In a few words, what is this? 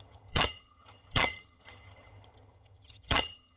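pistol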